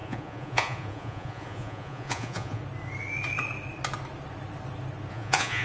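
Spoon and plastic food-processor bowl clicking and knocking against a glass bowl as a thick minced chicken mixture is scraped out: a handful of sharp clicks spread through, with one short rising squeak about halfway. A steady low hum runs underneath.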